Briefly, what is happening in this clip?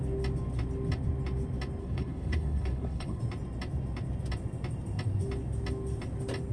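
A motor vehicle driving at speed on a highway, heard from inside: a steady low engine and road rumble, with a fast, regular ticking over it.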